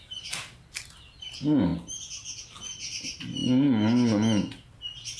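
Small birds chirping repeatedly in short, high twitters. About four seconds in, a lower voice-like call with a wavering pitch sounds for about a second, and there is a shorter falling one near two seconds.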